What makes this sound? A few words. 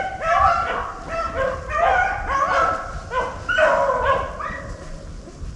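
beagles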